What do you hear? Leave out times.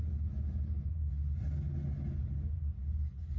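Shafiroff-built 427 cubic-inch small-block Chevy V8 in a 1963 Chevy II Nova, heard from inside the car: a loud, deep idle rumble with a few short revs.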